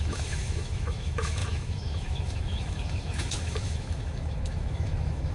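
Hand pruning shears snipping thin bamboo twigs: a few short sharp clicks, the loudest about three and a half seconds in, over a steady low rumble.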